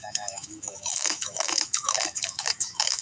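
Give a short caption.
A raw crab being chewed and crunched in the mouth: a quick, irregular run of crisp cracks as the shell breaks between the teeth.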